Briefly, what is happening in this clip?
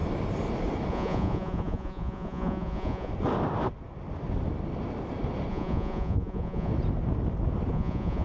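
Wind buffeting a body-worn action camera's microphone while riding a bicycle down a city street.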